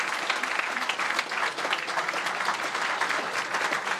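Audience applauding, a dense steady clapping from a roomful of people.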